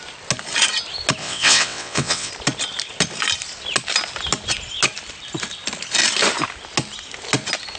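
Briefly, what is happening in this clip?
Metal-bladed digging tool chopping into the hard, dry earth of a termite mound.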